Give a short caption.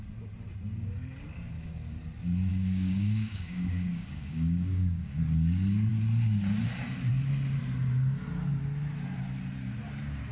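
Autocross race cars driving through a dirt hairpin. Their engines rev up and drop back again and again through gear changes and throttle lifts.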